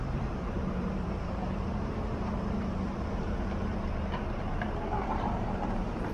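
City street traffic noise with the steady low hum of a vehicle engine running close by.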